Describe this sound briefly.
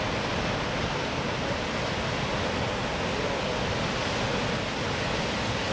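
The American Falls at Niagara Falls, heard close up from the brink: a loud, steady rush of falling water with no let-up.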